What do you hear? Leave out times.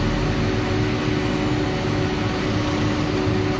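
Krone Big X 650 forage harvester running steadily as its X-Disc header cuts standing cereal, a loud even machine noise with a steady hum.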